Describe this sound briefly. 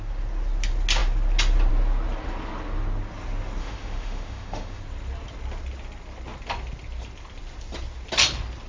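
Irregular metallic clicks and knocks of tools and bicycle parts being handled as a bike is worked on in a repair stand.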